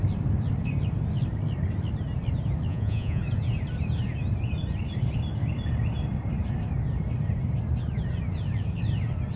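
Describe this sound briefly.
Dense chorus of many birds calling.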